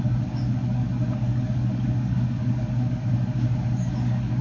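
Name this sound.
hum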